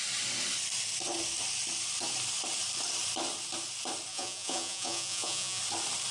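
Chopped onions sizzling in hot oil in a metal kadai while a metal spatula stirs them, clinking and scraping against the pan in quick repeated strokes from about a second in. The onions are being sautéed with salt until they wilt.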